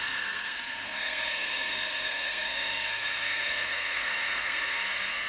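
Four vacuum cleaner motors running together off a Variac: a steady high whine made of several pitches at once, with an airy rushing hiss on top. About a second in, a higher whine grows louder.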